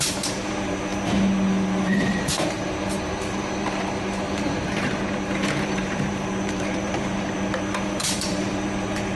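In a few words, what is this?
filling machine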